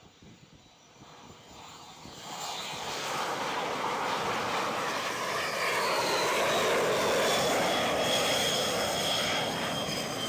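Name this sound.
jet engine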